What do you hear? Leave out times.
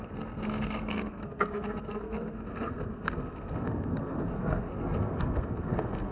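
Steady wind and road noise from a bicycle ride through city traffic, with scattered short clicks.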